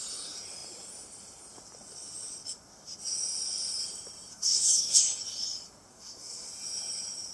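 Puffs of breath blown by mouth into the valve of a Klymit Pillow X Large inflatable camping pillow: about five airy blows, the loudest about four and a half seconds in.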